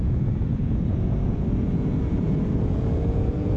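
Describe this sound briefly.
Aprilia Tuono V4 1100's V4 engine heard from the saddle at road speed, its pitch rising in several sweeps as it accelerates and falling back in between, over a steady heavy wind rush.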